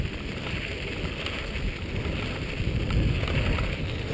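Wind rushing over the microphone of a dog scooter's handlebar camera, mixed with the scooter's tyres rolling over a gravel trail as two huskies pull it along.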